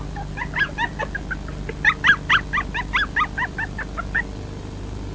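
Spaniel puppies yapping: a quick run of short, high-pitched yips that starts about half a second in, is loudest in the middle, and stops near the end.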